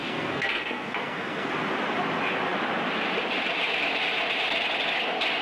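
Steady mechanical clatter of office machines such as automatic typewriters and mailing equipment, with two sharp clicks about a second in.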